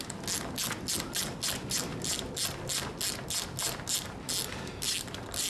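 Hand ratchet clicking steadily, about three clicks a second, as it undoes the small bolt, buried in the grease of the drive shaft boot, that holds a Honda CX500's drive shaft to the engine's output shaft. The clicks stop shortly before the end.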